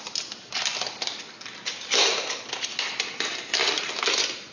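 Makeup pencils and packaging being handled: a series of light clicks and taps, with two short rustles about two seconds in and again near the end.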